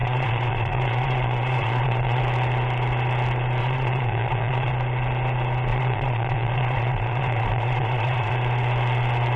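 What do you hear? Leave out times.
Vehicle engine droning steadily on the move.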